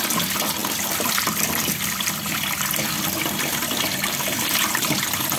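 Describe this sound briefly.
Water running and splashing into a stainless-steel kitchen sink as mushrooms are rinsed by hand in a plastic colander and bowl.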